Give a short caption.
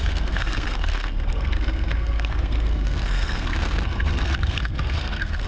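A leisure kart racing on a wet track: its engine note rises and falls faintly under a loud, steady crackling noise and a strong low rumble, like wind and spray hitting the microphone.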